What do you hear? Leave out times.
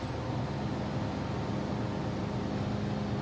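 MTR M-train standing at the platform with its doors open, its on-board equipment and air-conditioning humming under a steady rushing noise.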